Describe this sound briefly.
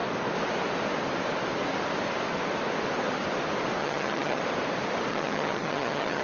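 River rapids rushing steadily: a continuous, even noise of churning whitewater.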